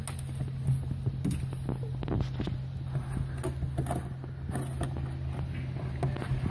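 Scattered light clicks and knocks of hand work on the car's floor-level fuel pump access panel, over a steady low hum.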